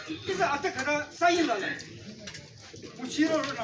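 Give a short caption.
Speech only: a man addressing a crowd in phrases, with short pauses between them, in a language the recogniser cannot follow.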